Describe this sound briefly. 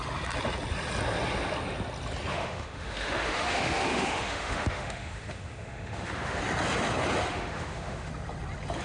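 Small waves lapping and washing up a sandy beach.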